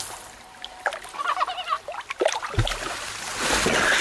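Water splashing and sloshing around a seal at the surface, with scattered short splashes and a louder rush of splashing water near the end.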